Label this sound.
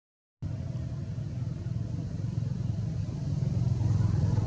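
engine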